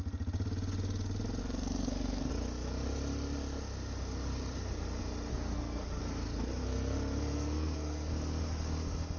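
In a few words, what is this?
ATV engine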